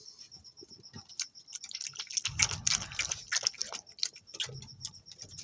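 German shepherd puppies shuffling and feeding on wooden boards: a patter of small clicks and taps from paws and a metal food bowl, busiest about two and a half seconds in, over a faint, steady, fast high ticking.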